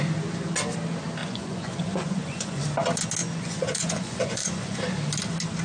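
Spanner working loose the top nut of a rear shock absorber from under a van: irregular small metallic clicks and taps, several in a cluster in the second half.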